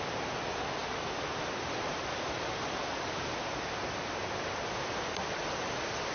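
Steady, even rushing hiss of outdoor ambience over a meadow and trees, with one sharp click about five seconds in.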